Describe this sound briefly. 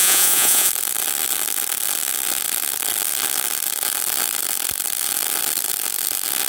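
MIG welding arc in globular transfer mode, 0.030 wire at 22 volts and 435 wire feed speed under 75/25 argon-CO2 gas, laying a fillet weld on 3/8 plate.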